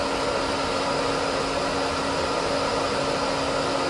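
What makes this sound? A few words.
room hum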